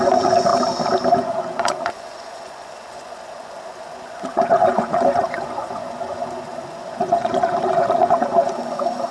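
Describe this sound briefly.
A scuba diver breathing through a regulator, heard underwater: several breaths, each exhale a burst of rumbling, bubbling noise, with a short hissing inhale between them.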